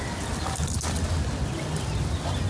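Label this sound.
goat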